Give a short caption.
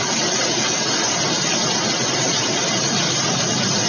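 Heavy rain pouring steadily in a storm, an even hiss with no let-up.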